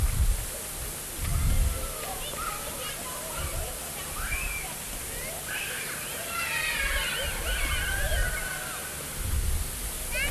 Lorenzstraße, Karlsruhe, Deutschland - Kinderstimmen im künstlichen Nebel
Fog Sculpture #10731
Karlsruhe, Germany, 9 May 2019, 09:42